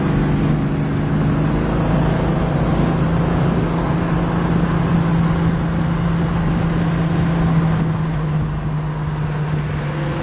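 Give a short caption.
Engine drone and road noise inside a classic Mopar E-body muscle car cruising at steady freeway speed. A strong low hum holds one pitch throughout, under a steady rush of tyre and wind noise.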